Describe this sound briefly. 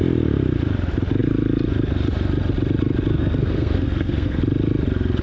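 Dirt bike engine running close to the microphone, its revs rising and falling continually with the throttle while riding along a trail.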